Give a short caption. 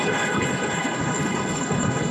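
Several car horns honking at once in a road tunnel, held for long stretches with short breaks, their different pitches overlapping, over the steady noise of slow traffic.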